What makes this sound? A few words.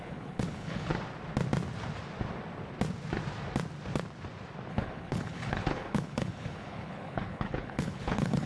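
fireworks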